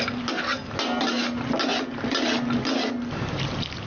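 Flat metal spatula scraping and clacking across a large steel tawa as it pushes raw chicken pieces, in quick repeated strokes. About three seconds in, the scraping gives way to water being poured over the chicken on the griddle.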